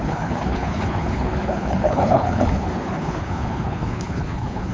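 City street ambience: a steady low rumble of traffic, with a brief louder passing sound about halfway through.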